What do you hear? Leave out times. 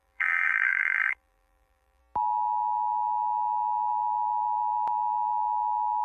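Emergency Alert System tones over FM radio.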